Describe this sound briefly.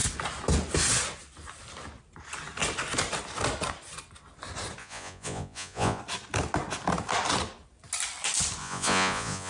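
A cardboard shipping box being cut open and handled: a blade is drawn along its packing tape, the cardboard scrapes and rustles, and irregular knocks and thuds sound on the box.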